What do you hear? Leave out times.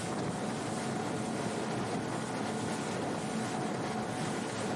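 Small outboard-powered boat running at speed: a steady rush of wind on the microphone and water spray off the hull, with the outboard motor's steady hum underneath.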